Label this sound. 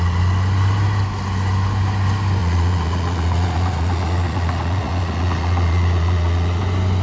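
bulldozer engine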